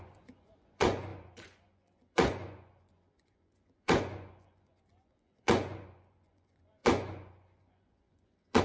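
Glock 48 9mm pistol firing slow, steady shots: seven loud reports about one and a half seconds apart, each ringing out in an indoor range bay. A fainter crack follows just after the second shot.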